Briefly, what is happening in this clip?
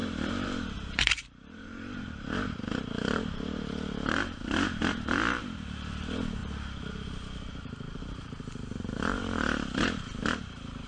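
Honda CRF450 four-stroke single-cylinder dirt bike engine ticking over quietly.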